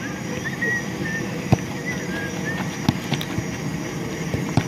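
Soccer balls being kicked: three sharp thumps spread a second or more apart, over a low steady outdoor background.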